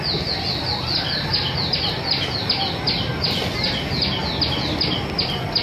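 A bird calling in a long run of short, high descending chirps, about three a second, that stop near the end, over a thin steady high tone.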